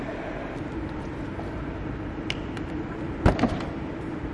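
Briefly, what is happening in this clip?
Steady hum of showroom background noise.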